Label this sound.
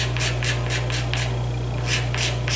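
pastel stick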